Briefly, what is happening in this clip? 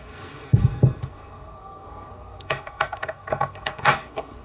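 Irregular small clicks and taps of a screwdriver working Torx screws loose from the plastic casing of a Logitech Squeezebox Boom radio, with the loosened panel parts handled, and a few sharper single clicks among them.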